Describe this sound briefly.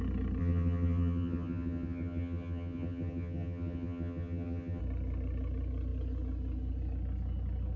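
Volvo T5 turbocharged engine idling just after being started with newly fitted fuel injectors, meant to cure a misfire. It runs steadily.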